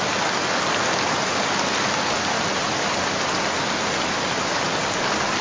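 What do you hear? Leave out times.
Steady rain falling, a constant even hiss of drops.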